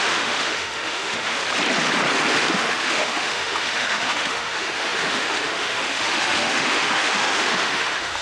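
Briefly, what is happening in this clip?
Bow wave of a sailing ship washing along the stem at about 4 knots, heard from the bowsprit.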